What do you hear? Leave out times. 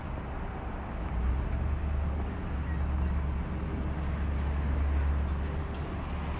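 Steady city street traffic noise.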